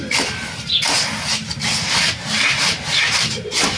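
A flat wooden block dragged again and again through a dry granular mix in a metal basin: about six gritty scraping strokes.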